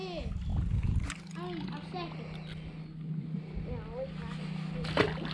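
A splash about half a second in as a just-landed bass is let go into the water, over a steady low hum that runs until the end, with a sharp click near the end.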